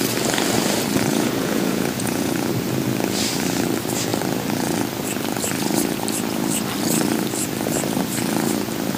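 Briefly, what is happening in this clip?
Kitten purring softly and steadily while its chin is rubbed.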